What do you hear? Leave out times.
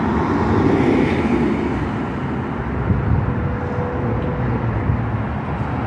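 A car driving past.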